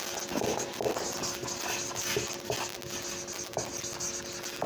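Marker pen writing on a whiteboard: a run of short, irregular strokes and taps of the tip against the board.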